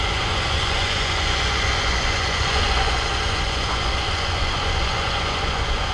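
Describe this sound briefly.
Motorcycle engine running steadily while riding along, with wind rumbling on the microphone.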